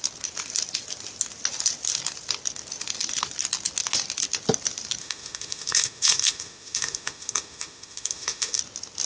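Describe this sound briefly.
Nodya (long-log campfire) burning, with dense irregular crackles and snaps from the wood over a steady hiss of flame.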